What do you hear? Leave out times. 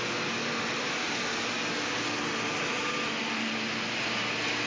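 Dual-fuel bogie hearth forging furnace firing, heard as a steady, loud drone with a few faint hums through it.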